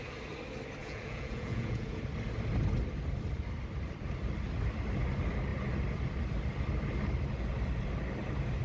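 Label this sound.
car horn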